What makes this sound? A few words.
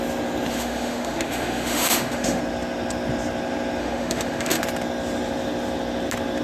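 electrical hum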